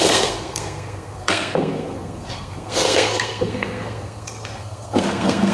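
Eating sounds at a table: a few sharp clacks of utensils against bowls, with short noisy slurps of instant noodles and broth.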